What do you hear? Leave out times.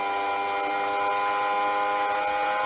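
A steady machine hum made of several tones that grows gradually louder, broken by a few brief dropouts.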